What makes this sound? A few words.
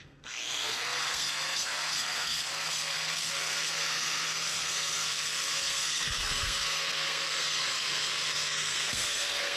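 angle grinder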